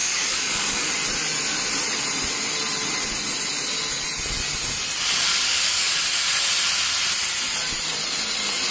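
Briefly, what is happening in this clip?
Angle grinder with a cutting disc cutting through the mounting flange of a Honda CG125 carburetor held in locking pliers. A steady hiss of the disc on metal.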